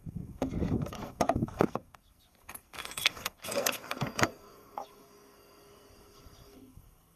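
Handling noise of a hand-held camera, rustling and knocking, with several sharp clicks about three to four and a half seconds in as hands work around the motorcycle's dash. A faint steady hum follows and stops about seven seconds in.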